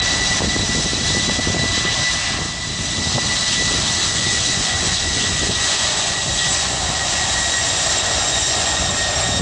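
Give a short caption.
Boeing 747-400 freighter's jet engines: a rough roar with a steady high whine.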